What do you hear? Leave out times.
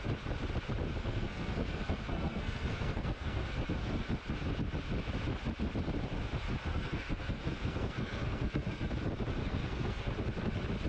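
Metre-gauge Rhaetian Railway train running along the line: a steady, unbroken mix of wheel-on-rail rumble and rushing air, with no distinct clacks or changes.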